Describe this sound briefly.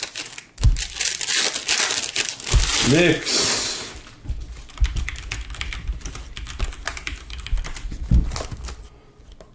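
Plastic wrappers and shrink-wrap on trading card packs and boxes crinkling and tearing as they are handled, in irregular bursts.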